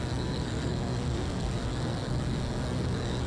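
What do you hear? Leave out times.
Onboard sound of a radio-controlled SR22 trainer model plane in flight: its motor and propeller run steadily at high throttle with wind rushing past.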